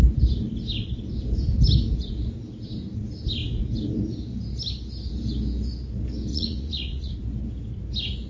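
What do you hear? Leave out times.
Songbirds chirping at dawn: many short, high calls repeating all through. Under them a steady low rumble.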